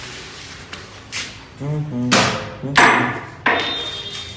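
A few sharp metallic knocks and clanks, the loudest about three seconds in, the last one leaving a short ringing tone. A brief voice sound comes just before the first knock.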